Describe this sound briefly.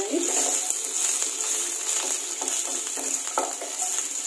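Carrots, green beans and garlic stir-frying in oil in a stainless steel kadai: a steady sizzle, with a spatula scraping and knocking against the steel as the vegetables are stirred.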